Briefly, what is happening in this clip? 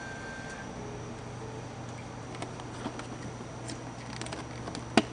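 Cardboard cake box being folded shut.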